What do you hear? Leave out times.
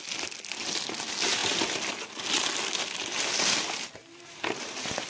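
Clear plastic parcel wrapping crinkling and rustling as hands pull it open, in irregular bursts with a few short pauses.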